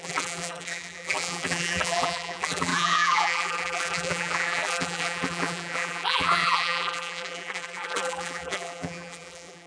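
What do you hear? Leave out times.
Badminton singles rally: sharp, irregular racket strikes on the shuttlecock, with shoes squeaking on the court mat a few times as the players lunge and change direction. Faint voices carry in the background.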